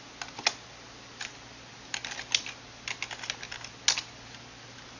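Computer keyboard being typed: single keystrokes and short quick runs of key clicks, over a low steady hum.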